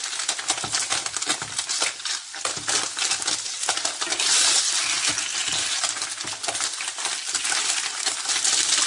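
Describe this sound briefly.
Crab sticks frying in vegetable oil in a non-stick frying pan: a steady, dense sizzling crackle of spattering oil, with light clicks of wooden spatulas as the sticks are turned.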